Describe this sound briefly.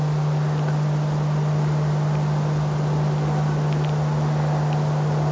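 A steady low hum at one even pitch throughout.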